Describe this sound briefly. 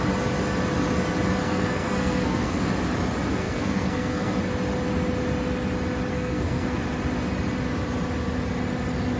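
Hydraulic baling press's electric motor and hydraulic pump running.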